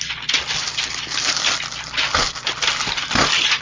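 A knife cutting open a shipping package and the packaging being handled: continuous scratchy rustling and crinkling, with two sharp knocks about two and a half and three and a half seconds in.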